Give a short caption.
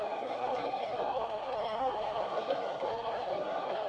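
Steady truck engine running sound from a radio-controlled Mercedes-Benz flatbed truck model as it drives slowly.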